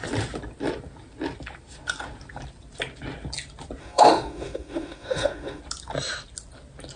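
Tortilla chips being bitten and chewed: a run of small crisp crunches, with one loud sharp crunch about four seconds in.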